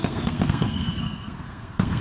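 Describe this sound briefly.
Fireworks display.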